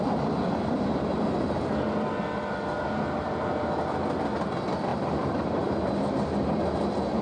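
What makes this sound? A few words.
train horn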